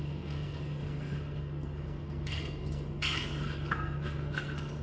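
A hand scraper blade and sandpaper scraping loose, damp-damaged paint and plaster off a wall beside a door frame, in a few short rasping strokes in the second half, over a steady low hum.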